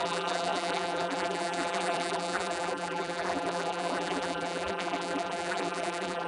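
Steady, unbroken drone of a jet aircraft running while parked, with a faint steady whine in it.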